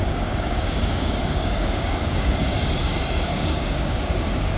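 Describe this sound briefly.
Steady jet-like roar of an oil refinery, with a heavy low rumble and a hiss that swells and fades a few times.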